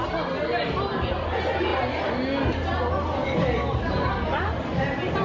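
Background chatter of many people talking at once in a busy café, steady throughout, with no single voice standing out.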